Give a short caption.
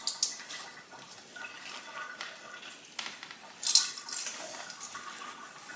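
Water squeezed by hand out of soaked bread rolls, dripping and splashing into a sink in short irregular spurts.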